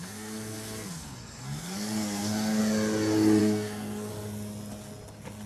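Homemade radio-controlled model plane flying past, its small electric motor and propeller giving a steady whine. The motor speed dips about a second in, then climbs and holds. The sound is loudest about three and a half seconds in, as the plane passes closest.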